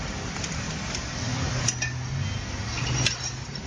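Metal pole-climbing irons clinking against a concrete pole as a man steps up it: two sharp metallic clinks about a second and a half apart, over a steady low engine hum.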